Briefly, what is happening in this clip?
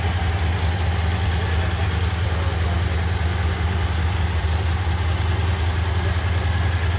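A Chevrolet pickup's V8 engine idling steadily, heard up close from the open engine bay.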